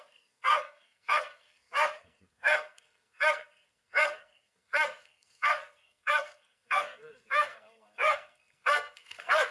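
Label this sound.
dog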